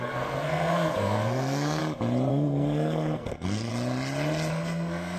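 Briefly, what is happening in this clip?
Rally car accelerating hard and growing louder as it approaches. The engine's pitch climbs and drops back at each of about four gear changes.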